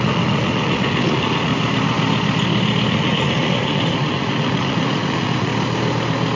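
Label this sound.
truck engine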